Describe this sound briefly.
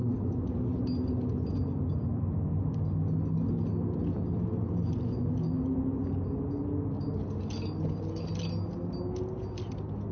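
Metal climbing gear clinking and jangling now and then: carabiners and other protection racked on harnesses.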